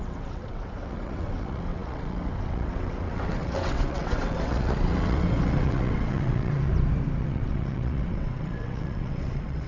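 Road traffic noise with engines running, growing louder through the middle as a vehicle comes close and then easing off.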